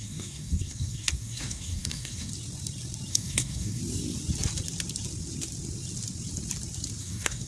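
Wood-and-charcoal campfire crackling, with scattered sharp pops and a faint hiss over a low steady rumble, under a whole chicken roasting on a spit.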